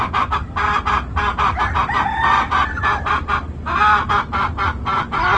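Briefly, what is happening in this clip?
Chickens.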